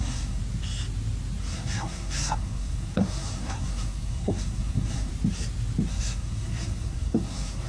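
Marker writing on a whiteboard: faint scratchy strokes, with a handful of short sharp ticks as the tip meets the board.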